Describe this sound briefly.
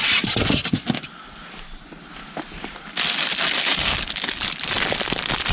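Thin plastic produce bags crinkling and rustling in irregular bursts as they are handled by hand, with scattered sharp clicks and knocks.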